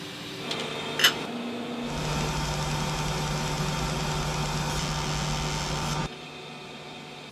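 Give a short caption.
A DN Solutions SVM 4100 vertical machining center end-milling a metal coaster blank.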